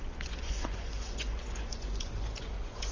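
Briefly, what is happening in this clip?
Close-miked eating: two people chewing mouthfuls of rice and chicken curry and working the rice by hand on their plates, with many small clicks throughout. A steady low hum runs underneath.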